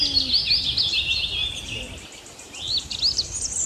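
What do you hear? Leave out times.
Several wild birds chirping and calling.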